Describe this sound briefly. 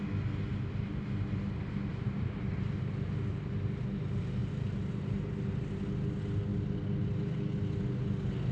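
Riding lawn mower engines running steadily while mowing grass.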